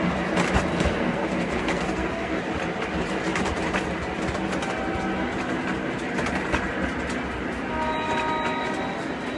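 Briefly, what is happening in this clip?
Model train of Pennsylvania Railroad passenger cars rolling past on layout track. Its wheels make a rapid clicking over the rail with a steady hum, fading as the last cars go by.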